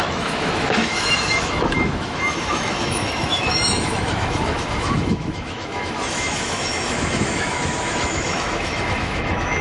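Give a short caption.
Vintage Montreal streetcar rolling past, its steel wheels clattering over rail joints and a switch in a quick run of clicks.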